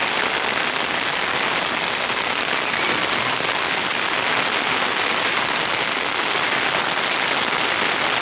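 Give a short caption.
Steady monsoon rain falling on a concrete courtyard, an even hiss of raindrops that holds at the same level throughout.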